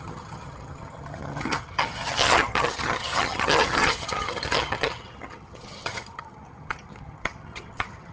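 Skateboard wheels rolling on paving, then a loud run of clattering knocks and scrapes as the board hits a metal handrail and the ground, followed by a few single clicks of the board settling.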